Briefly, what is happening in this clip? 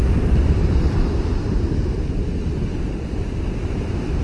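Small waves breaking and washing up a sandy beach, with wind buffeting the microphone in a steady low rumble.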